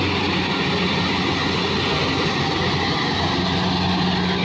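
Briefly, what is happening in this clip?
Kubota DC-70G rice combine harvester working through standing rice.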